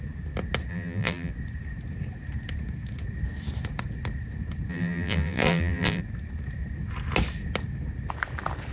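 Wood campfire crackling, with scattered small snaps and two loud pops a little under two seconds apart past the middle.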